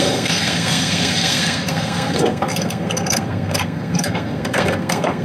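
Small metal clutch parts and tools clicking and clinking on a wooden workbench as they are handled during assembly: a steady hiss for the first couple of seconds, then a string of sharp separate clicks, the loudest just after two seconds in.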